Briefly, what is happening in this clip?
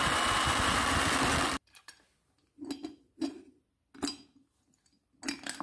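A power tool spinning a cutter that mills out the aluminium crankcase of a Honda Dio scooter, to make room for a 52.6 mm big-bore crankshaft. It runs steadily with a whine that wavers up and down in pitch.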